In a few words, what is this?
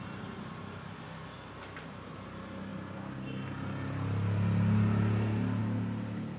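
vehicle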